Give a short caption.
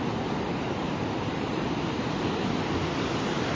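Ocean surf.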